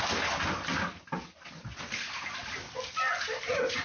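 A large water balloon bursting and its water splashing down in a shower, loud for about the first second and then dying away to dripping and rustling.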